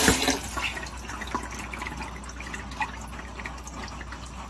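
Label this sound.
tap water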